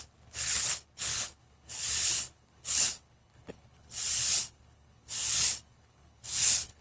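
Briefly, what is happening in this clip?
Bristle wave brush stroked over short, wavy hair.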